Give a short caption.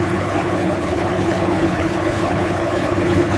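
A steady low mechanical hum, like a running motor.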